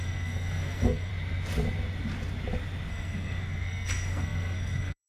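Steady low hum with a couple of faint high tones and a few soft knocks, cutting off abruptly near the end. A short, bright chime follows.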